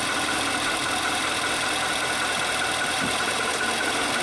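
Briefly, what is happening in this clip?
Nissan Armada's 5.6-litre gasoline V8 idling with a heavy, regular engine knock that sounds like a diesel. The knock is the one Nissan's service bulletin ties to a scuffed cylinder wall, which needed a replacement short block.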